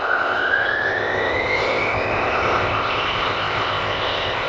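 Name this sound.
jet engine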